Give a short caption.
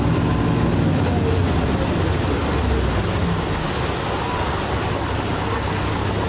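Steady engine and road noise of a vehicle on the move.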